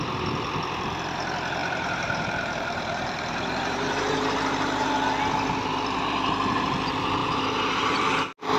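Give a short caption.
Sonalika Tiger 75 CRDI tractor's diesel engine running steadily while its rotavator tills the soil.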